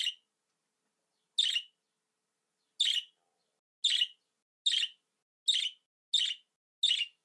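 Budgerigars giving short harsh calls, eight in the span, separated by silence and coming closer together toward the end.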